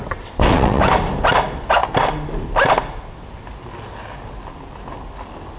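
Airsoft Glock 17 gas pistol firing six sharp shots over about two and a half seconds, spaced irregularly.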